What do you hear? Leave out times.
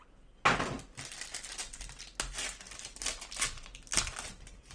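Gloved hands crinkling and tearing open the foil wrapper of a Topps Tier One trading card pack.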